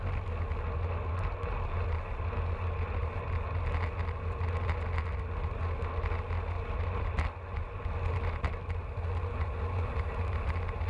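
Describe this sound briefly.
Wind buffeting the camera microphone on a road bicycle riding in a race pack at about 25 to 29 mph, a loud, steady rumble with a steady hum over it and a few brief clicks.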